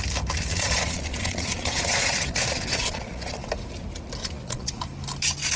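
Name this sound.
plastic wrapper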